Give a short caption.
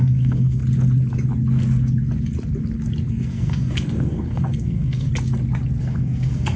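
Water lapping and dripping against a Hobie kayak's hull as it glides through shallow water, heard as scattered small splashy clicks.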